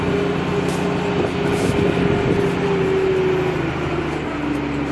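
Farm tractor's diesel engine running steadily under load, heard from inside the cab while hauling a loaded silage wagon; the engine's pitch drops about four seconds in as it slows.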